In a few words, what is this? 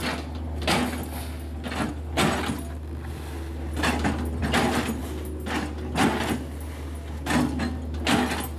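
excavator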